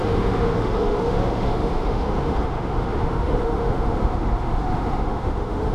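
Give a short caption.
Riding a Royal Enfield Himalayan in traffic: its single-cylinder engine runs steadily under a heavy rumble of wind on the microphone and surrounding road traffic.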